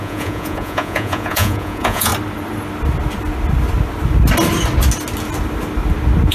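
Scattered clicks and light knocks from hands handling the opened LCD monitor's metal chassis and parts, with two sharp clicks between one and two seconds in and a short clatter around four seconds in, over a faint steady hum.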